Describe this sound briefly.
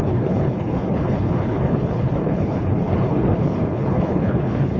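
Jet airliner cabin in cruise flight: a steady rumble of engine and airflow noise, with a few faint ticks.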